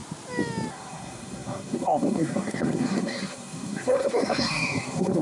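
Three drawn-out, meow-like vocal calls with sliding, wavering pitch: the first falls slowly, the later ones waver up and down.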